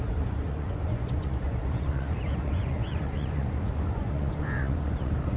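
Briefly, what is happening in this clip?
Steady low rumble of an approaching diesel locomotive's engine, with birds calling over it.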